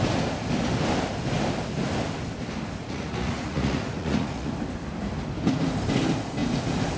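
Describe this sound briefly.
Autorack freight cars of a CSX train rolling past as the train is shoved backwards, a steady rumble with the wheels clacking repeatedly over the rail joints.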